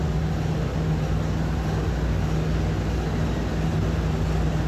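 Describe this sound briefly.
A steady low hum over an even hiss of background noise.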